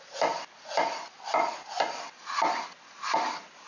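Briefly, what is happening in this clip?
Knife chopping food on a cutting board.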